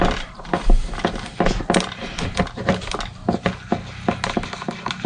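Star drag of an Abu Garcia 6500 C3 baitcasting reel being unscrewed by hand: a run of sharp, irregular clicks and ticks, about three or four a second, from the small metal parts of the reel.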